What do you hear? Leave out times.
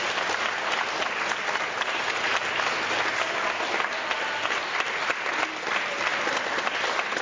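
Audience applauding: many hands clapping in a dense, steady patter that holds at one level throughout.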